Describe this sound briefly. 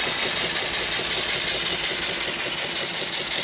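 Homemade single-cylinder vertical steam engine, 3-inch bore by 4-inch stroke, running steadily under steam, its rapid, even exhaust beats over a continuous hiss of venting exhaust steam.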